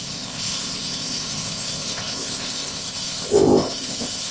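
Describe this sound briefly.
Raw chicken breast fillets sizzling in a hot ridged grill pan: a steady hiss, with a few light knocks.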